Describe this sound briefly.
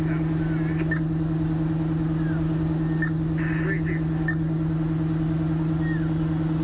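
Engines of parked fire apparatus running at a constant drone, with faint voices in the background.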